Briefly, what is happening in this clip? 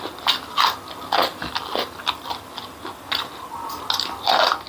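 Crisp white crackers (kerupuk) being bitten and chewed between mouthfuls of saucy noodles.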